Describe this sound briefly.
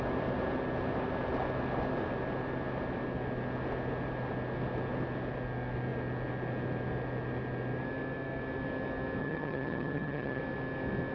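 Hobby King Sky Eye's electric motor and pusher propeller running steadily as heard from the onboard camera.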